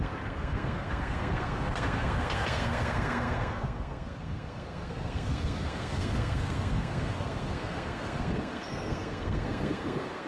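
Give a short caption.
Electric train running on the rails.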